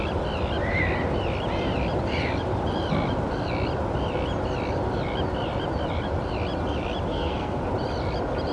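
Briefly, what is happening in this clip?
Songbirds singing in a morning chorus.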